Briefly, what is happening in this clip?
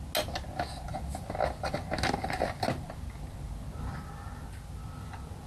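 Plastic tape cases being handled.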